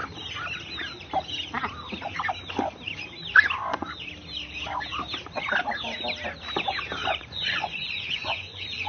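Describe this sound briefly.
A flock of Muscovy ducks feeding together from a shallow basin of wet snail-and-rice-bran mash.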